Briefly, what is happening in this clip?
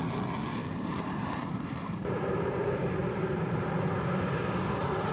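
F-35 Lightning II's jet engine.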